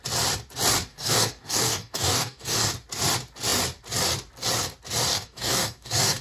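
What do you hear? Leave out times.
3D-printed cycloidal-gear robotic actuator with a brushless motor, swinging its aluminium arm rapidly back and forth.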